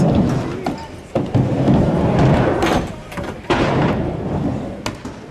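Skateboards on a mini ramp: wheels rumbling as they roll across the ramp, with several sharp clacks as boards strike the deck and coping.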